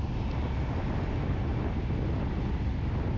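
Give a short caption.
Wind buffeting the microphone over a low, steady engine rumble.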